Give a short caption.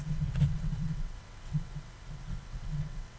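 A low, uneven, throbbing rumble picked up by a desk microphone, with a few sharp computer mouse clicks.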